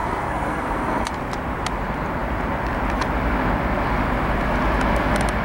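Diesel freight locomotive running as it approaches, a steady rumble that grows a little louder, with a few light clicks.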